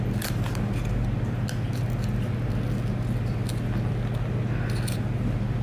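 Disposable nail form for an acrylic extension being bent and pinched into shape, giving a few sharp crinkling clicks, two about half a second in, one just before two seconds and one near the end.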